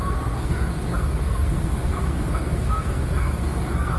Gongliao Station, 貢寮區貢寮里 New Taipei City - In the station platform
In the station platform
Rode NT4+Zoom H4n